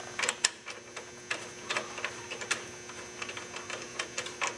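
Irregular metallic clicks and taps of a hand tool and parts at an ATV front brake caliper as the pad retaining pin and caliper bolt are fitted back.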